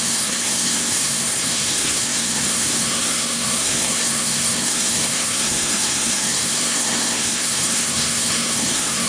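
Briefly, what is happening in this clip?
Vacuum cleaner running steadily while it sucks air into a car's exhaust pipe through holes in the muffler joint, heard as an even, unchanging hiss of rushing air.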